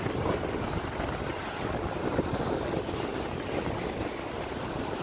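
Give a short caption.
Wind buffeting the microphone over the wash of breaking surf, a steady rushing noise with no distinct knocks or clicks.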